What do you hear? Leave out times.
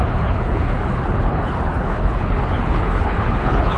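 City road traffic.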